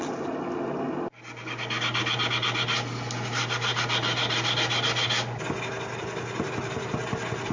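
Steel wool scrubbed quickly back and forth on a freshly nickel-plated fishing spoon to polish it: a rasping rub of several strokes a second that starts abruptly after a couple of seconds of steady background hum, eases off about five seconds in, and cuts off near the end.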